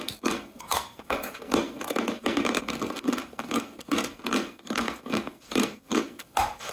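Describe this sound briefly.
Chewing a dry, crumbly white block.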